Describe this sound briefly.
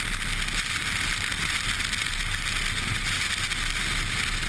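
Rushing hiss of tyre spray and road noise from a Škoda Octavia RS's wheel on a soaking wet track at speed, with wind on the microphone and the engine running low underneath.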